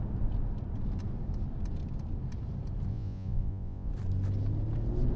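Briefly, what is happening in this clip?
Mercedes-Benz E450's 3.0-litre turbocharged straight-six petrol engine in Sport Plus mode, heard from inside the cabin over low road rumble.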